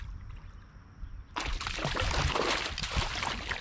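Water splashing and sloshing close to the microphone, starting about one and a half seconds in, as a fish is handled in a landing net in the river.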